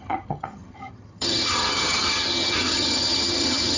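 A few light knocks of the wooden roller being handled, then about a second and a half in a table saw with a crosscut sled is heard running steadily: a loud even motor and blade noise with a high whine and a low hum.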